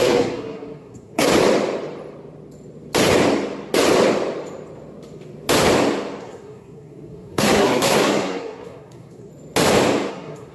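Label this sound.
pistol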